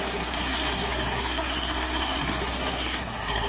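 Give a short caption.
Diesel farm tractor engine running steadily under load as it pulls a trailer heavily loaded with sugarcane.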